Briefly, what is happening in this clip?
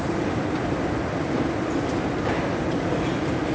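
Long deep-level metro escalator running: a steady, even mechanical rumble from the moving steps and drive, heard from on the steps.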